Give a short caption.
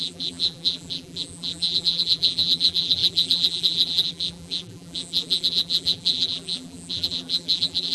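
Insects chirping.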